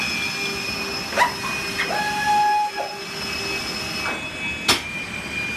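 Motorized power drive units of a Boeing 747-8 main-deck cargo loading system running as a pallet rolls along the roller floor: a steady hum with high whines throughout. A short motor whine rises and then holds for under a second about two seconds in. Two sharp clunks, the loudest sounds, come about one and a half and four and a half seconds in.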